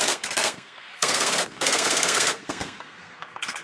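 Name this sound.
machine gun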